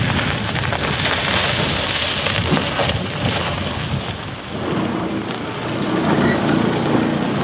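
Abandoned 1967 Ford F250 being dragged out of deep grass on a tow strap: a loud, continuous rushing and crackling of weeds and tyres against the body, with an engine running underneath that comes through more clearly in the second half.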